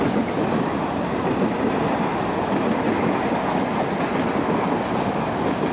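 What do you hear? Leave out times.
Rail tank wagons of an oil train rolling past with a steady wheel clatter on the rails.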